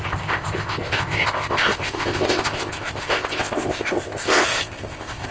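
Newborn French bulldog puppies nursing: irregular snuffling, suckling and rustling of fur against the mother's belly.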